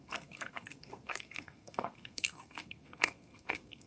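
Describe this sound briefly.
Biting and chewing a crisp, flaky laminated pastry.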